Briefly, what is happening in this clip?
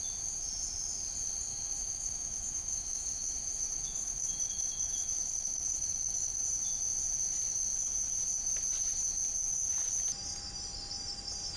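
Insect chorus: many steady, high-pitched trills layered together.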